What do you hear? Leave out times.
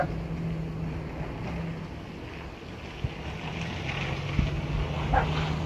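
Motor vehicle engines running close by.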